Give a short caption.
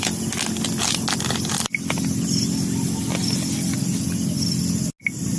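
Crickets chirping in a steady pulsing trill over a low hum.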